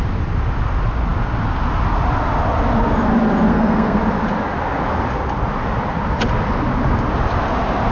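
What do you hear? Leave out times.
Steady road traffic noise, with a continuous low rumble and a wash of passing cars.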